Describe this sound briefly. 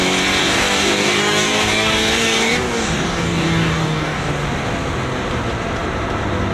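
Turbocharged Honda Civic Si's 2.4-litre four-cylinder engine under hard acceleration, heard inside the cabin. The first pull has one upshift.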